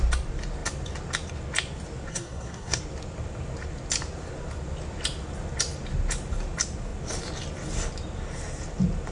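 Close-miked chewing of boiled shrimp: a run of sharp, crisp clicks, irregular at about one or two a second, over a low steady hum.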